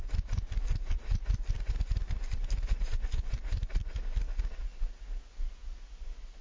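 Running footfalls jolting a body-mounted camera, heard as fast, rhythmic low thumps with rustling over a steady low rumble. The thumps ease off about four and a half seconds in, when the run stops.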